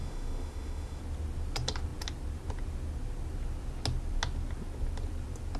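A handful of faint, scattered clicks and ticks from a flat flag pick working the pins of the IFAM Huno 80 padlock's dimple cylinder while the turner holds tension, as it works pin two, which is binding.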